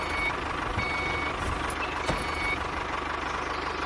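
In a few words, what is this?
tractor engine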